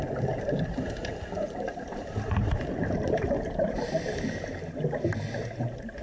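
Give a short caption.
Underwater water noise, rushing and gurgling, with a scuba diver's exhaled regulator bubbles.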